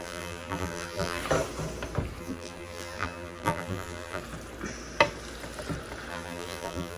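Wooden spoon stirring beef keema and chunks of green capsicum in a metal pot, with irregular scrapes and knocks of the spoon against the pot, the sharpest about five seconds in, over a faint sizzle of the mince cooking.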